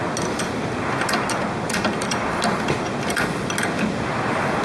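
Light, irregular metallic clicks and ticks as a thin rod pokes around the gears and cast housing of a Bridgeport 8F power feed gearbox, fishing for a loose roller that has broken off inside. The clicks sound over a steady hiss.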